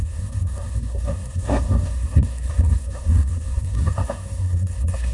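A low, steady hum with a few faint clicks.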